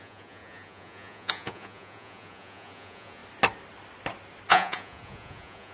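Sharp metal-on-metal clicks from the lever hook inside a Harrison M300 lathe apron being worked against its ledge: three distinct clicks with two fainter ones between them. The hook now catches the ledge properly after the ledge was adjusted.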